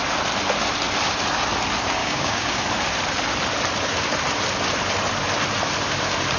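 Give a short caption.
Fountain jets splashing steadily into a shallow basin: a continuous patter of falling water.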